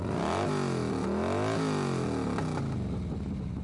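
Can-Am Ryker three-wheeled motorcycle's engine revved up and down twice from idle, then settling back to a steady idle near the end.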